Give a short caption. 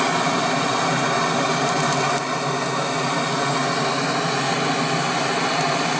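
Bernzomatic hand torch running with a steady hiss, its flame held into lump charcoal to light it, with occasional faint crackles as the charcoal sparks.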